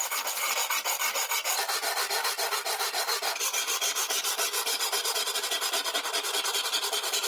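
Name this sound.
hand saw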